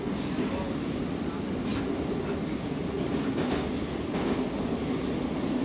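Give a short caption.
Moscow Metro 81-760/761 'Oka' train car running steadily at speed, heard from inside the car: a loud, even rumble of wheels and running gear with irregular sharp clicks from the wheels passing over rail joints.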